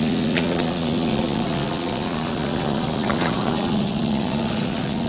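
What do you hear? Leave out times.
A steady mechanical hum holding several even tones without change, with faint splashing and a few small ticks as boots wade through shallow creek water over gravel.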